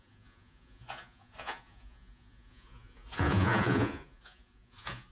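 Household handling noises: a few light knocks, then a louder clatter and rustle about three seconds in, from a plastic tray of mung bean sprouts and a chair being moved.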